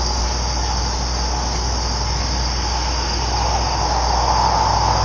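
Evening insect chorus of crickets trilling steadily and continuously, high-pitched, with a lower part of the chorus growing a little louder in the second half.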